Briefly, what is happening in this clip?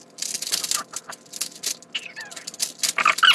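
A 3x3 Rubik's cube being turned fast by hand in a timed solve: quick, uneven plastic clicking and rattling as its layers are twisted.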